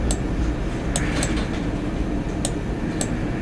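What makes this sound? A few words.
clicking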